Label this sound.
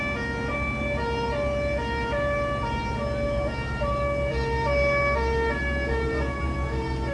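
siren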